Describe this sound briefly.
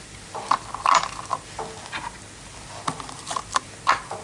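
Wooden Scrabble tiles being set down one at a time on the board.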